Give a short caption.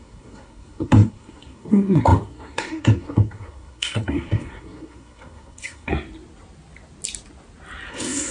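Close eating sounds: a person slurping Korean noodles and chewing.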